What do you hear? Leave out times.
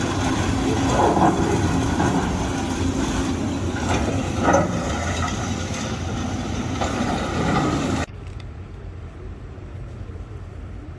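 Tracked excavators working a heap of concrete rubble: diesel engines running, with knocks and clanks from the buckets and steel tracks.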